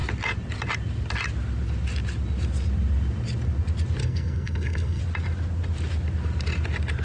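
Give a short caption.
Scattered metal clinks and scrapes from gloved hands working at the mud-packed hydraulic hose fittings inside a mini excavator's track frame by the final drive, over a steady low rumble.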